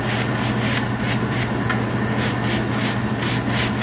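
Paintbrush dry-brushing chalk paint over a plywood board: faint, quick, regular scratching strokes of the bristles on the wood.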